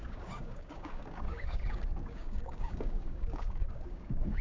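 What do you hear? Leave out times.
Boat on open water: a steady low rumble of a running boat with noisy wash and scattered short knocks.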